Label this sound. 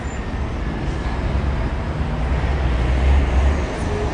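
traffic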